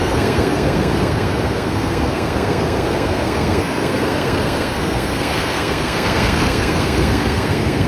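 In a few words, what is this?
ocean waves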